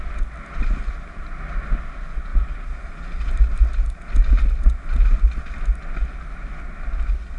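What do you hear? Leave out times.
Wind rush and buffeting on a helmet-mounted camera during a fast downhill mountain-bike run, with an uneven low rumble and scattered knocks and rattles from the bike over rough trail.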